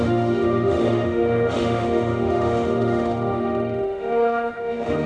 Cavalhadas - Festa Popular
festa Cavalhadas em Goiás